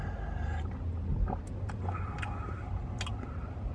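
Sips and swallows of hot chocolate from a paper cup, with a few small sharp mouth clicks, over a steady low rumble in a van's cabin.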